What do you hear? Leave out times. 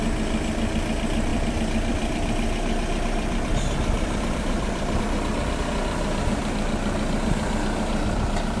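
Level-crossing warning bell of an AŽD 71 crossing, the classic type, ringing steadily while an electric multiple unit passes.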